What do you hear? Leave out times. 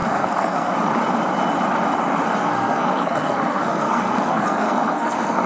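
Coastguard search-and-rescue helicopter hovering low over the sea: a loud, steady rush of rotor and engine noise with a thin, steady high whine above it.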